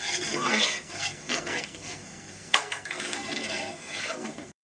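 Metal spoon stirring and scraping rice in a large metal cooking pot, in irregular strokes with one sharp clink against the pot about halfway through; the sound cuts off abruptly just before the end.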